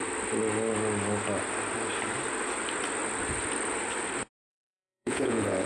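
Steady high-pitched trilling of insects in the background, cutting out twice to silence for under a second. A voice is heard briefly about half a second in and again near the end.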